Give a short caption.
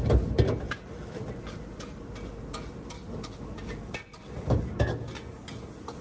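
Steel ladle and spatula scraping and clanking against a large iron wok as rice is stir-fried over a gas flame, with sizzling underneath.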